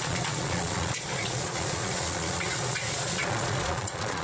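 Fried rice sizzling in a hot wok as it is stir-fried, the wok spatula scraping and tossing it, with several sharp clicks of the spatula against the wok.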